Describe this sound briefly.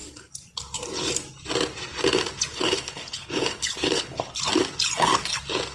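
Crushed ice being chewed.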